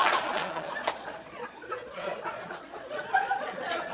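Comedy club audience laughing at a punchline, the laughter loud at first and dying down over the first second or two, with scattered chuckles after.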